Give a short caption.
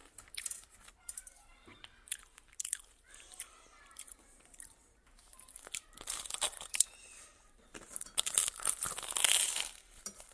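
Crunchy bites and chewing of a Kurkure burger, its coating of crushed Kurkure corn snacks crackling sharply with each bite.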